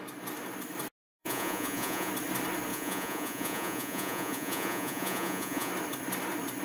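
Miniature steam locomotive running with its wheels spinning free on a stand, the valve gear and crossheads working: a steady hiss over a mechanical running sound, with a brief break about a second in.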